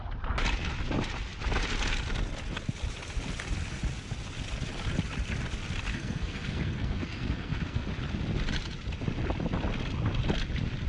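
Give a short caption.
Wind buffeting a handlebar-mounted action camera's microphone on a moving mountain bike. It makes a loud, steady rumble, with frequent knocks and rattles from the bike as it rolls over bumps.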